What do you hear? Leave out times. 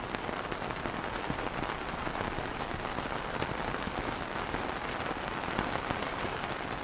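Steady light rain falling on a clear plastic umbrella.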